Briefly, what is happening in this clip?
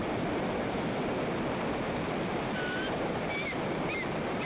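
Steady rushing wash of ocean surf.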